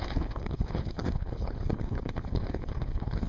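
Strong wind buffeting the microphone on a small sailboat under way in a blow, with water rushing past the hull. Many short gusts and slaps break through the steady rush.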